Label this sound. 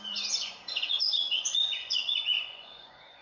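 bird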